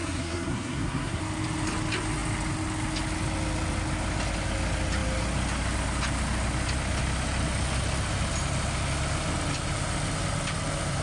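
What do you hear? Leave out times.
Diesel engines of light dump trucks running steadily with a low hum, as one tips its load and pulls away.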